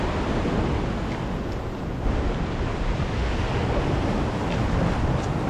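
Ocean surf breaking and washing against a rock ledge, with wind rumbling on the microphone.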